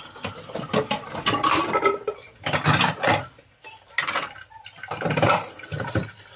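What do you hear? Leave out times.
Dishes and cutlery being handled: a string of separate knocks and clinks.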